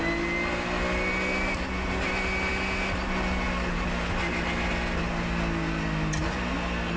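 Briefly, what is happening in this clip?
Porsche 997.1 GT3 Cup race car's flat-six engine under race load, heard from inside the cockpit. Its pitch climbs through each gear and drops sharply at gear changes several times, with braking and downshifts into corners.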